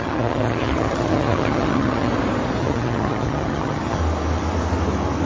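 Steady road traffic noise of a city street.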